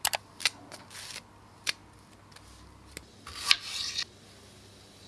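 Kitchen prep sounds: a butter knife scraping peanut butter across a crisp rice cake, then a knife slicing strawberries down onto a wooden cutting board. It comes as a string of short, sharp clicks and scrapes, the loudest about three and a half seconds in.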